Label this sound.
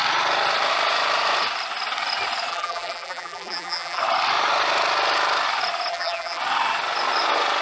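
insect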